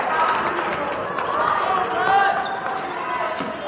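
Game sound from a basketball court in a gym: a ball bouncing on the hardwood and players moving, under a steady wash of voices in the hall.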